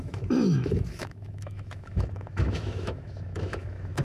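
Clicks, knocks and thumps of someone getting out of a car: the door latch and door opening, and handling noise, over a steady low hum. About half a second in there is one short sound that drops in pitch.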